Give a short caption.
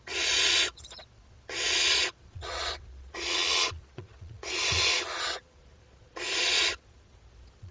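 Barn owl chicks giving their rasping, hissing begging calls, the nestlings' 'snoring' food call.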